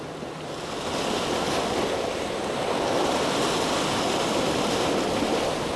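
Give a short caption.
Powerboats running through rough inlet surf: a low engine hum under the rushing of breaking waves and spray, with wind buffeting the microphone.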